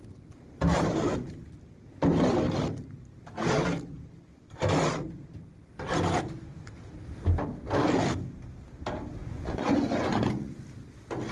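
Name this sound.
shovel scraping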